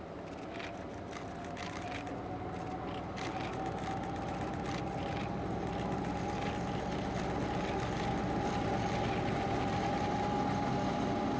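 A train approaching and drawing close, growing steadily louder, with a steady high whine over the rumble.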